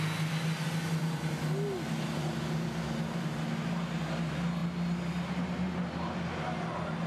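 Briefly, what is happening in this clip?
Detroit Diesel 6V92 two-stroke V6 diesel engine of a 1990 Flxible Metro city bus running steadily.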